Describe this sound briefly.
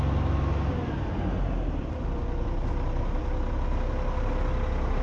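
1999 Mack concrete mixer truck's diesel engine idling steadily.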